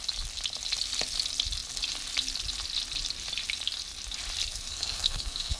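A whole short mackerel (pla thu) frying in shallow oil in a steel wok: the oil sizzles and spits with a constant crackle of pops, with a few knocks and scrapes of the metal spatula against the fish and the wok.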